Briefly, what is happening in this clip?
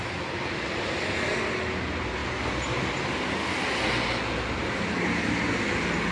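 Road traffic on a city street: car engines and tyres making a steady wash of noise, with vehicles swelling louder now and then as they pass.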